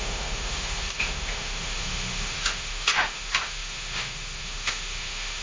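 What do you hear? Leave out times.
Bitter gourd and carrots sizzling in a wok, stirred with a metal spatula that scrapes and clicks against the pan now and then.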